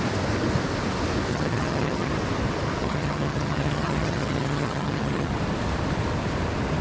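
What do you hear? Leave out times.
River rapids rushing steadily over and around boulders, a constant churning of white water.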